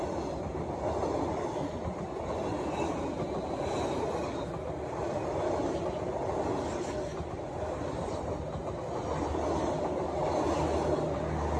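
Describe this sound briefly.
Passenger train coaches rolling past at close range, a steady rumble of steel wheels on the rails.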